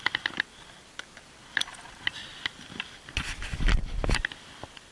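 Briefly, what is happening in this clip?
Handling noises as a fish is gripped and held up: light clicks and ticks of a plastic fish lip gripper and pliers.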